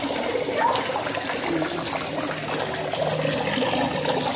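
Water trickling and splashing steadily into a koi pond.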